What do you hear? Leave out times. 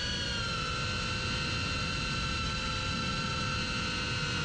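FPV drone's electric motors and propellers whining at a steady pitch, heard from the onboard GoPro, with wind rushing over the microphone.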